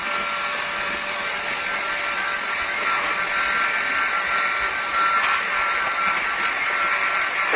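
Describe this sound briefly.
Handheld electric heat gun running steadily.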